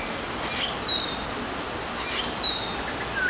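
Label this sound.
wood thrush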